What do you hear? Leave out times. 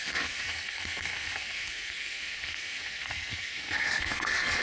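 Steady rushing hiss of a shallow creek flowing over rocks.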